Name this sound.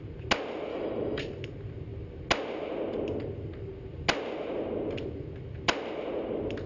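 pistol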